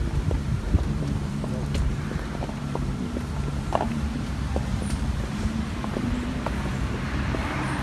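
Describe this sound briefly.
Footsteps of a group of people walking, irregular light clicks and steps, with faint murmuring voices under them.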